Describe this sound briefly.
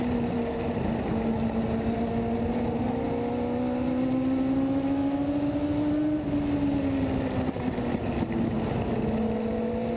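A race car's high-revving engine heard from onboard at full throttle.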